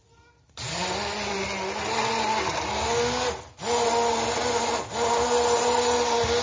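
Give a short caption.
Hand-held immersion (stick) blender pureeing mango chunks with sugar and water in a glass.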